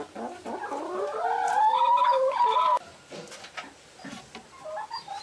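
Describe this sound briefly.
ISA Brown hens clucking while they peck at scattered greens.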